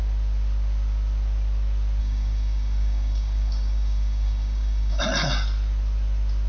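Steady low electrical hum, typical of mains hum in the recording chain. About five seconds in, a brief vocal sound, a short grunt or 'uh'.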